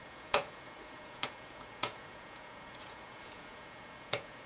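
Four sharp clicks of small plastic parts being pressed and fitted back onto the edge of an HP TC1100 tablet's chassis, unevenly spaced, the first the loudest.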